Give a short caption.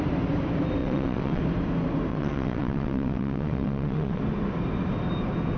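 Steady low rumble of an underground metro station's concourse, with a few faint steady tones higher up and no clear single event.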